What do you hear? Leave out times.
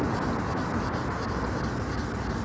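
Folded 1200-grit waterproof sandpaper rubbed by hand over a wet, soapy car hood: a steady wet scrubbing as the paint is wet-sanded.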